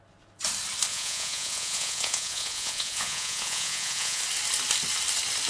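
Raw steak sizzling in a hot frying pan. The sizzle starts suddenly about half a second in as the meat goes into the pan, holds steady, and cuts off just before the end.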